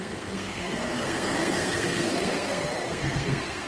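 Model train running along the track: a steady hissing running noise that grows a little louder in the middle.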